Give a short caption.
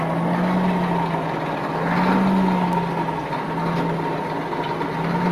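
Forge fire under forced air, borax being heated.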